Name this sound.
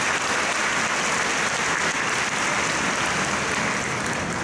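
crowd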